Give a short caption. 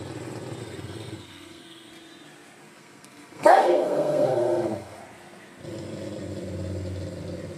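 Rottweiler growling low while lying over a shoe, a warning growl.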